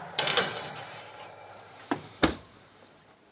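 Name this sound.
oven door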